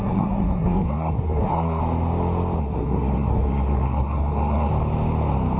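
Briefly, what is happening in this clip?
Lexus IS-F's naturally aspirated 5.0-litre V8 (2UR-GSE) exhaust, heard right at the stacked tailpipes while the car drives. Its note rises and falls repeatedly as the car accelerates and eases off.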